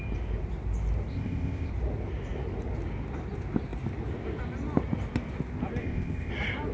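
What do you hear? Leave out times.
Open-air football pitch ambience: faint distant players' voices over a steady low rumble of wind on the phone microphone.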